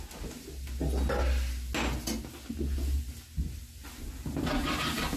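Spatula scraping and knocking against a frying pan while onions and spices are stirred in oil, with a few sharp knocks about a second and two seconds in, and a faint sizzle.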